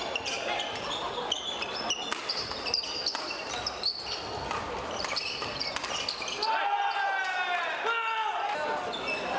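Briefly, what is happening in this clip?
Badminton doubles rally echoing in a large hall: repeated sharp racket strikes on the shuttlecock and short high squeaks of sneakers on the court floor, with players' voices.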